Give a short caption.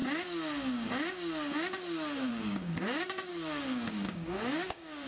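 Yamaha R1 inline-four sport bike, fitted with a Leo Vince exhaust with its dB killer removed, revved hard in quick repeated blips.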